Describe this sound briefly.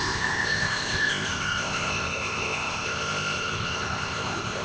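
Corded electric drill with a long bit boring lengthwise into a solid hardwood slab.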